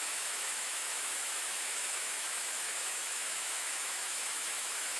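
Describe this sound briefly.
Staged-combustion liquid rocket engine in a steady hot-fire burn, heard as an even, unbroken hissing rush with little low rumble.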